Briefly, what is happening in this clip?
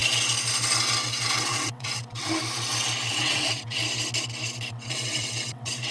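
Wood lathe running with a steady motor hum while a hand-held turning chisel scrapes and cuts a spinning hardwood blank.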